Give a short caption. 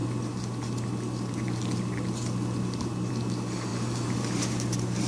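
Small Chihuahua–Yorkie mix dog chewing and licking a chunk of orange, with soft irregular clicks and wet smacks, over a steady low hum.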